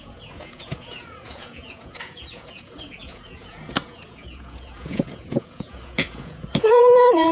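Scattered knife clicks and soft scrapes as a green gourd is peeled and sliced by hand, with faint bird chirps. About six and a half seconds in, a rooster crows loudly, a long call that steps down in pitch.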